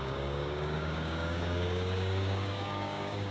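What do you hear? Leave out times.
Modified cars accelerating hard one after another, engines revving up through the gears. Each car's note climbs steeply and drops back at each shift as it pulls away or passes close by.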